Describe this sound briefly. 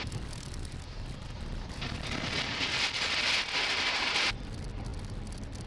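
Road and tyre noise of a Mahindra XUV on a rough dirt road, picked up by a dashcam inside the cabin.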